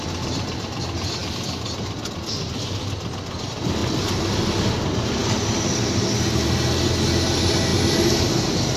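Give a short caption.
Isuzu tractor truck heard from inside its cab while driving slowly: steady engine running with road noise and cab rattle. It eases off a little.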